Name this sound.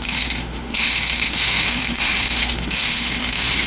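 rustling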